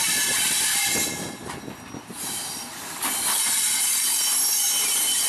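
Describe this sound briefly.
Ex-NIR 450 Class 'Thumper' diesel-electric multiple unit 458 running slowly over curved track and points, its wheels squealing in shrill on-and-off tones, with some clicking over the rail joints.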